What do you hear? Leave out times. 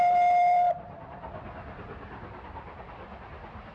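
A pair of steam locomotives double-heading a passenger train, working with a steady, fast exhaust beat.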